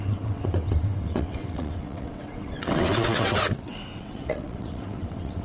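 Cordless drill driving a screw into the aluminium patch in the gutter: one short run of a bit under a second, about two and a half seconds in. A few light knocks and clicks come before it.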